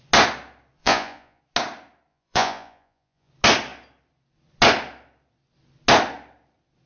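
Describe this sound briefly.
A small wooden-handled hatchet chopping down onto a hard board on the floor: seven sharp blows at an uneven pace, each dying away quickly.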